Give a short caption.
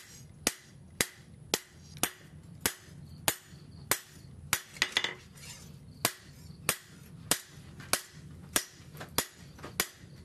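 Hand hammer striking a steel machete blade on a steel post anvil, each blow a sharp ringing clang.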